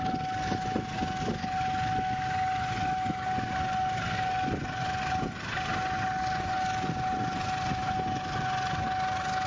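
Running noise of a moving train heard from aboard: a steady rumble with irregular wheel knocks and clatter on the track. A steady whine at one fixed pitch runs underneath and drops out briefly a little past halfway.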